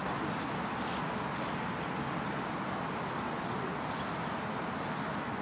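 Steady outdoor background noise with a few faint high chirps.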